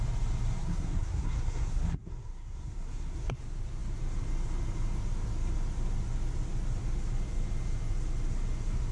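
A steady low rumble. It drops off suddenly about two seconds in, swells back over the next second, and a single sharp click comes just before three and a half seconds in.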